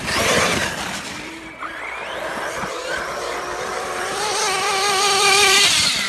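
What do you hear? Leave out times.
Radio-controlled off-road car driving hard on dirt. Its small motor revs up and down in several pulls.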